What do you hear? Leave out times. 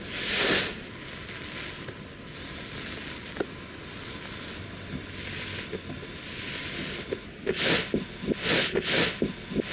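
A hand pressing into fluffy slime, giving a hiss of air with each press.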